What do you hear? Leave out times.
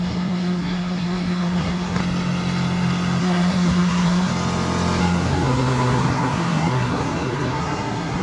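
Motorboat engine running steadily across the water.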